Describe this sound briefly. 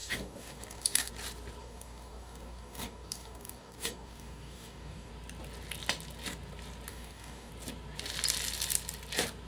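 Slime being squished and pressed by hand, with bursts of crackling and popping from the foam-bead slime. Quieter stretches fall between the bursts.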